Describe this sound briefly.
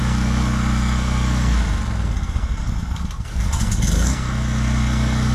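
DuroMax XP4850EH dual-fuel portable generator running on propane just after starting.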